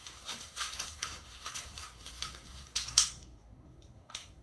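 Thin clear plastic plant pot crinkling and clicking in the hands while a plastic clip is worked onto it. A run of quick crackles ends in a sharper crackle about three seconds in, with one more click near the end.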